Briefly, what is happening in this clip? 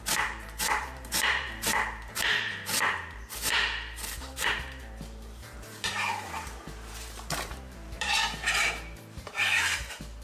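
Santoku knife chopping red onion on a wooden cutting board.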